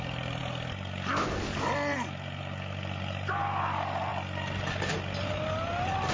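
Steady low engine drone of a toy tractor pulling a disc harrow, stepping down slightly in pitch about a second in. Short voice-like cries that rise and fall in pitch come over it several times.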